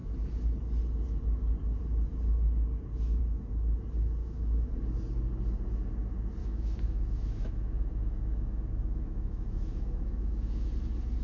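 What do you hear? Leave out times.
Camper van driving slowly: a steady low engine and road rumble heard from inside the cab.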